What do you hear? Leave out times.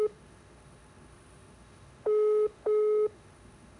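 Telephone ringback tone from a call that goes unanswered.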